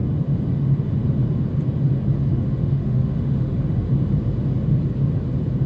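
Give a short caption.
Steady in-flight cabin drone of a Boeing 737-900 heard from a window seat over the wing: its CFM56-7B turbofan engines and airflow make an even low rumble, with faint steady whines above it.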